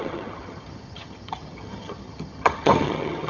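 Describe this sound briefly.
Sharp clicks and knocks of a screwdriver and plastic boot trim being worked in a Nissan Qashqai's boot.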